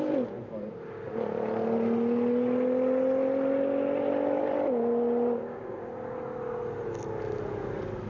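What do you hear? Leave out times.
Sports-car engines of a Nissan GT-R and Audi R8s accelerating hard from a standing start, one run after another. Each rises in pitch through several quick upshifts.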